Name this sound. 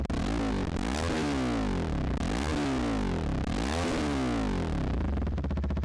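motorcycle exhaust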